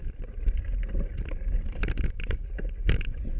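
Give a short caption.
29er mountain bike on Schwalbe Smart Sam tyres rolling over a rough, frozen forest trail. There is a constant deep rumble with many sharp rattles and knocks from the bike, heard through a handlebar-mounted action camera's microphone.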